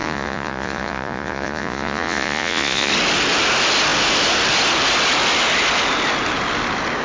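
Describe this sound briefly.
Loud, distorted wind rush mixed with the whine of an electric RC glider's brushed motor and propeller, picked up by the camera on board.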